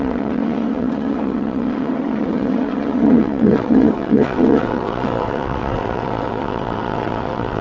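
Two-stroke dirt bike engine running steadily under way on a rough trail, with a few short louder surges of throttle about three and a half to four and a half seconds in.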